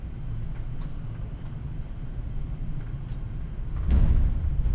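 Steady low cockpit rumble of a Boeing 787-9 in the flare, then about four seconds in a sudden thump and heavier rumble as the main landing gear touches down on the runway.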